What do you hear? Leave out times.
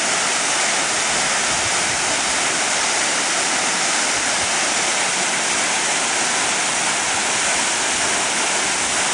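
Waterfall pouring from a cliff into a plunge pool.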